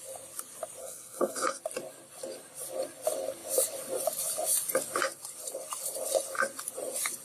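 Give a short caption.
A spatula stirring onion, garlic and ginger paste frying in oil in a nonstick pot, with irregular scrapes and knocks against the pan.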